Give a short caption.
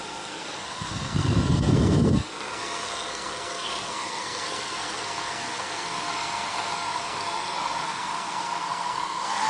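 Havells HD3101 handheld hair dryer running with a steady whirring blow.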